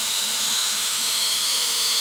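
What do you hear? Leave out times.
Small foldable toy quadcopter drone flying close by: its motors and propellers make a steady high whine that wavers a little in pitch as it manoeuvres.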